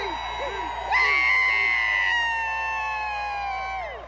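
Vintage fire engine's mechanical siren sounding over a cheering crowd. It swells loudly about a second in, then winds slowly down in pitch and falls away sharply near the end.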